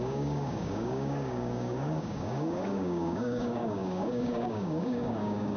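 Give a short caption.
Stand-up jet ski engine running at speed, its pitch rising and falling over and over as the throttle and load change while the craft crosses wakes, with water rushing and spraying.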